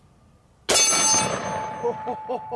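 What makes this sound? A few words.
revolver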